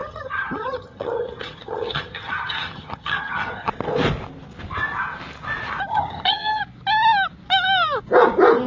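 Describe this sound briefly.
Dogs whimpering and yipping in short cries that rise and fall in pitch.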